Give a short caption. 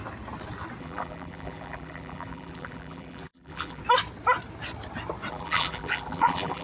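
A dog barking.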